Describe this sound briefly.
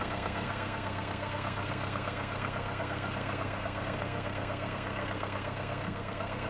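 Sumitomo S160 tracked excavator's diesel engine idling steadily.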